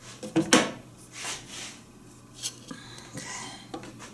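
Metal bar clamp being handled and laid in place to press a freshly glued wooden joint: a few scattered clinks and knocks, the loudest about half a second in.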